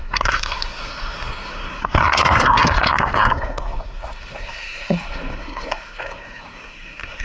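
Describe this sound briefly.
Water sloshing and gurgling around a camera held underwater, with irregular knocks and rubbing against the camera body that come and go in louder flurries.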